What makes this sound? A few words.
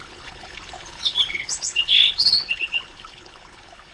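birds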